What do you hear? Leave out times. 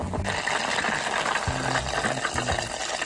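Breaded sweet-potato cheese pork cutlet deep-frying in hot oil in a deep fryer's wire basket.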